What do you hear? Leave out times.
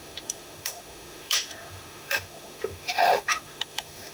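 Plastic parts of a motorized toy locomotive clicking and tapping as they are handled and pried apart.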